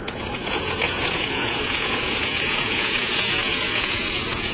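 Sliced red bell pepper frying in hot oil in a skillet: a steady sizzle that starts as the strips go into the pan and swells over the first second or two.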